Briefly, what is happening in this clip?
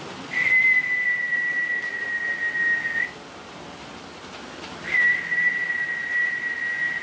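A person whistling two long, steady, high notes at nearly the same pitch, each sagging slightly in pitch.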